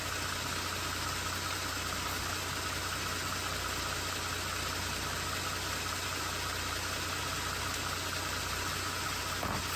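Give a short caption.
A 3.6-litre V6 engine idling steadily, keeping the 8-speed automatic transmission running and warming during its fluid fill and level check.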